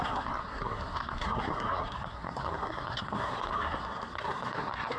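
Kayak paddling: the paddle blades dipping and water sloshing along the hull, with many small splashes and drips.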